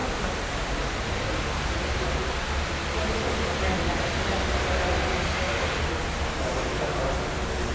Cra., Medellín, Antioquia, Colombia - Ambiente Biblioteca UdeM
Descripción: Biblioteca de la Universidad de Medellín.
Sonido tónico: fuente, murmullos, sillas siendo arrastradas
Señal sonora: teclas de computador, pasos, hojas de cuaderno, llaves, persona tosiendo, abriendo y cerrando una cartuchera, poniendo lapiceros sobre la mesa.
Técnica: grabación con Zoom H6 y micrófono XY
Grupo: Luis Miguel Cartagena, María Alejandra Flórez, Alejandra Giraldo, Santiago Madera y Mariantonia Mejía
Región Andina, Colombia